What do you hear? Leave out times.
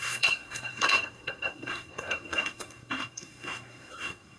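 Chopsticks clicking and tapping against porcelain rice bowls and plates during a meal, many small clicks with some chewing.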